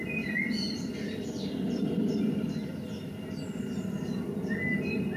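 Songbirds chirping and singing in short high notes, busiest near the start and again about four and a half seconds in, over a steady low background rumble.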